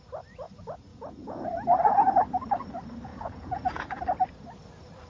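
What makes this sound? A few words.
animal calls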